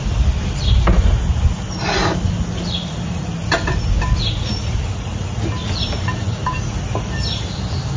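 Outdoor ambience: a low steady rumble with scattered short bird chirps and a few faint small ticks, and one sharp click about half a second in.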